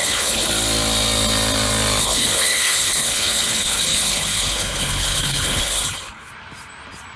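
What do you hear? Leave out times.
Electric detail sander running steadily with a whining motor as it sands hardened epoxy wood filler on a wooden window sill.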